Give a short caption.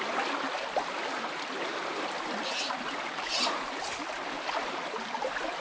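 Shallow trout stream running: a steady rush and gurgle of flowing water over stones.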